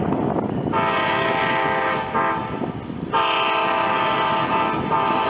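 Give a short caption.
Amtrak passenger train passing close at speed. The Genesis diesel locomotive's multi-chime air horn sounds two long blasts, a short and a long, the grade-crossing signal.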